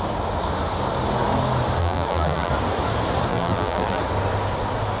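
Wind buffeting the microphone of a bicycle rider's camera while riding, with road and traffic noise: a loud, steady rush heaviest in the low rumble.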